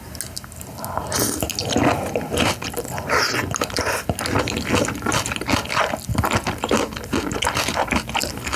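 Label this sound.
eating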